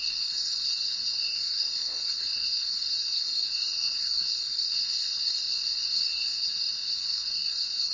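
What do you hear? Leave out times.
Night-time insect chorus from the surrounding forest.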